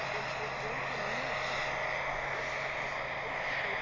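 Gas turbine of a large radio-controlled Bell 412 scale model helicopter, a Jakadofsky Pro 5000, running steadily in flight. It makes an even high whine over the rotor noise.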